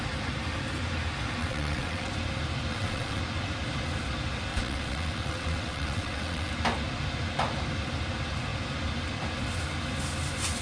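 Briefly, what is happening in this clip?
Steady low rumble of a kitchen range hood fan.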